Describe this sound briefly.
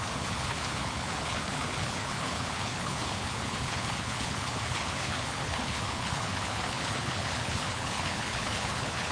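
Fountain jets splashing steadily into a stone basin, a continuous even hiss of falling water.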